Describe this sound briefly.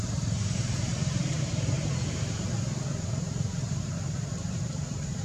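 Steady low rumble with an even hiss of outdoor background noise, unbroken throughout; no monkey calls stand out.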